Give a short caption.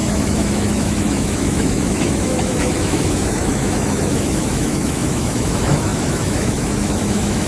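Steady, even noise of a rice blending and bagging line running, with rice grain pouring through the plant.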